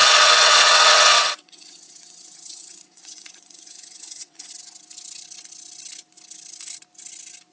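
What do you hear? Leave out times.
A bench belt sander runs while a wooden knife handle is pressed against the belt.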